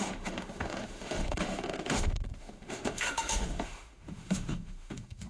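Stiff clear plastic blister tray crackling, creaking and clicking as a large plastic toy figure is worked loose from it. The loudest sharp clicks come in the middle, and the handling thins out near the end.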